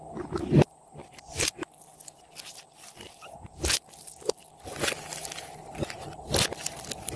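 Slime being squeezed and folded by hand in a glass dish: sticky, crackly squelching with several sharp pops as air pockets in the slime burst.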